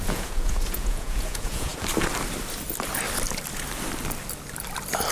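A hooked rainbow trout splashing at the water's edge as it is reeled in and scooped into a landing net, with irregular water and handling noises. A low wind rumble on the microphone in the first half.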